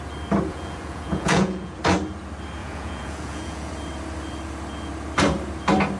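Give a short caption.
John Deere 345G excavator's diesel engine running steadily.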